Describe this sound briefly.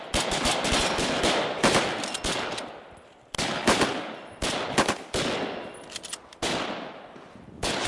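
Sustained firefight gunfire from World War II small arms: single rifle shots mixed with rapid automatic bursts, one close after another.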